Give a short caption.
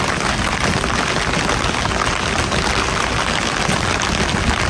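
Steady rain falling on the street: a dense, even hiss of drops with scattered sharper ticks.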